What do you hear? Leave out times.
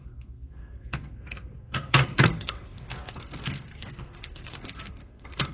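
A ring of metal keys jangling and clicking irregularly as it is handled, over a steady low hum.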